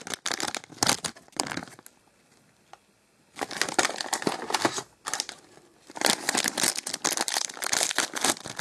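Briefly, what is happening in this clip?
Foil snack bags crinkling and rustling as they are handled and torn open, in bursts with short pauses.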